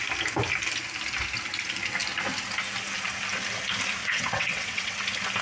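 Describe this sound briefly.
Meat frying in hot oil.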